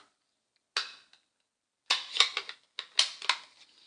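Plastic stamp ink pad case being snapped shut and handled on the craft mat: a sharp click about a second in, then two short clusters of quick clicks and knocks.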